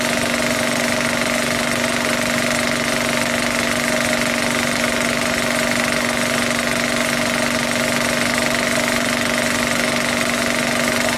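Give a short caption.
Steady mechanical running of a home-movie film projector, with a constant hum and hiss that never changes.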